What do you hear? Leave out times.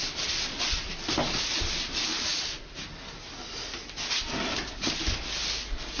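Sleeved forearms rubbing and knocking against each other in a wing chun sticky-hands (chi sao) drill: a continuous, ever-shifting rustle of fabric, with many quick light knocks and a few low thuds.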